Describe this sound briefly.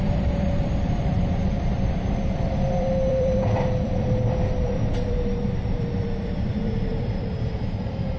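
Running noise of a JR West 223-series electric train heard from inside the carriage: a steady rumble of wheels on the rails.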